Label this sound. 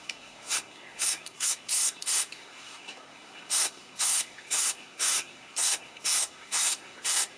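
spray can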